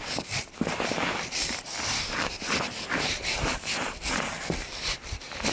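Footsteps in deep snow: boots sinking into it and crunching, one step after another.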